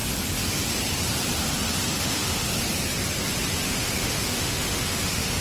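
Steady, even rushing of fast-flowing water, a constant hiss and rumble with no breaks.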